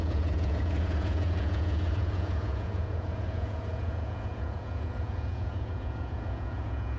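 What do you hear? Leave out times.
Canadian Pacific GE ES44AC and AC4400CW diesel-electric locomotives moving past together, their engines giving a deep, steady rumble.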